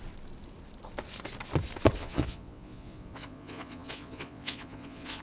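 Paper fast-food bags and burger wrappers rustling and crinkling, with a few sharp crackles. A faint steady hum comes in about halfway.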